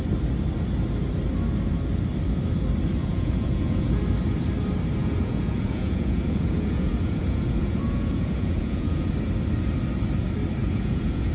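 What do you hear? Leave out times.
Steady, even rumble of an Airbus airliner's jet engines and airflow, heard from inside the passenger cabin, with a faint whine above it.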